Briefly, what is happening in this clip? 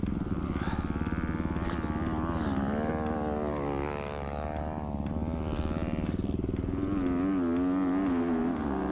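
Dirt bike engine revving up and down under load on a sandy hill climb, its pitch rising and falling again and again with the throttle.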